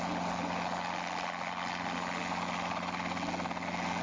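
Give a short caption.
Junkers Ju 52's radial engines running steadily on the ground, a loud, even propeller drone with a low hum.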